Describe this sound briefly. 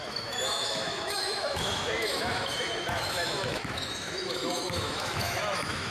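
Basketball bouncing on a hardwood gym floor with many short thuds, mixed with players' voices, all echoing in a large gym.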